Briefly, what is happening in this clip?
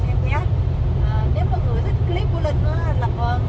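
A woman talking over the steady low rumble of tyre and road noise inside an electric car's cabin at motorway speed, with no engine note under it.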